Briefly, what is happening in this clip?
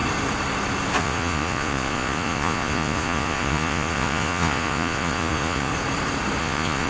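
Fire truck's diesel engine running steadily at idle while it powers the aerial ladder.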